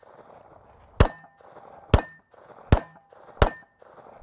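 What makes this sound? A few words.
pistol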